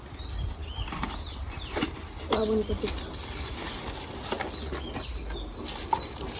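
Cardboard box and packaging being handled, with scattered clicks and rustles, while small birds chirp in the background.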